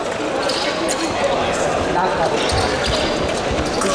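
Background hubbub of a large sports hall: indistinct voices with scattered knocks and thuds.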